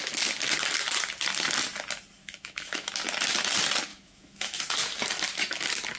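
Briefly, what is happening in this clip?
Plastic candy packaging crinkling as it is handled.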